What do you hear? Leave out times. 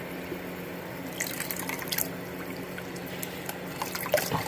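A thin stream of tap water running into shallow bath water.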